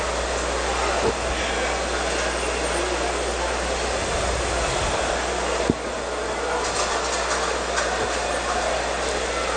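Steady outdoor background noise over a constant low electrical hum, broken by two brief knocks, about a second in and again about five and a half seconds in.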